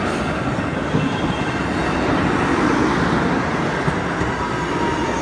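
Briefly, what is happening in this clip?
Electric multiple-unit commuter train.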